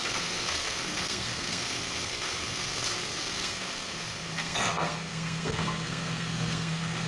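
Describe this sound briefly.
Chicken frying in a skillet, a steady sizzling hiss.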